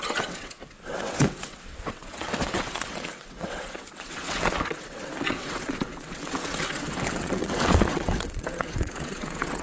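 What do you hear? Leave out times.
Rigid fat bike rolling down a rough trail: the fat tyres crunch over rock and dirt while the bike rattles and knocks over bumps, with frequent clicks and cracks.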